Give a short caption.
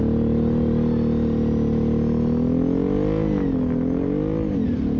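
Kawasaki KFX 700 ATV's V-twin engine running under way, mostly holding a steady pitch.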